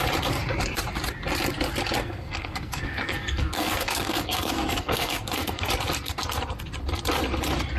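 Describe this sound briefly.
Adhesive advertising sticker being peeled off a car door by hand: a dense, irregular crackling and ticking as the sticker pulls away from the paint, mixed with the crinkle of a plastic bag being handled.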